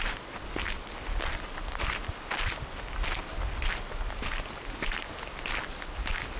Drammen, Norway, a walk on a mountain
with unfiltered winds:)
13 August 2013